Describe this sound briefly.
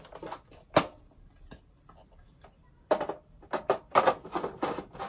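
Hard plastic parts of a Buzz Bee Air Warriors Snipe toy foam-dart blaster clicking and rattling as it is handled and its orange barrel extension is fitted.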